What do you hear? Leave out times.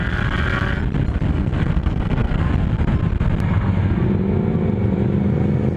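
Yamaha XJ6 Diversion's 600 cc inline-four running under way, with wind rushing over the microphone.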